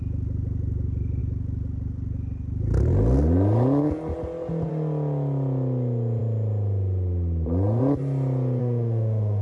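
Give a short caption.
Hyundai Genesis Coupe 2.0T turbocharged four-cylinder heard through a CNT V3 cat-back exhaust.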